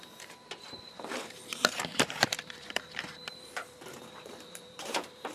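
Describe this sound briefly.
Irregular rustling, scraping and clicking of wire in plastic loom being pulled and fed up through a pickup truck's engine bay by hand, mixed with camera handling knocks.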